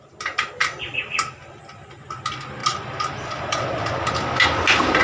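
Irregular small clicks and ticks of a handle and its screw parts being fitted onto a glass pot lid with a metal rim, two sharper clicks near the end. A steadier rustling noise builds through the second half.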